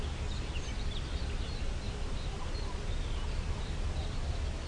Sitting outside under a tree nearby the barn in the morning time. The sounds of morning birds and insects in the mellow morning wind - the incredible absence of engine noise.
international sound ambiences - topographic field recordings and social ambiences
Lithuania